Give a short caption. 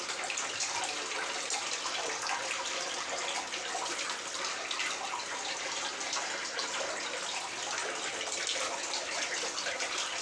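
Aquarium water trickling and bubbling steadily, with many small crackling splashes throughout.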